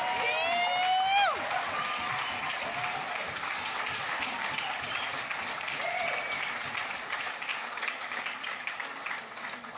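Audience applauding, with one listener's long rising whoop about half a second in and a few short calls later. The clapping thins near the end.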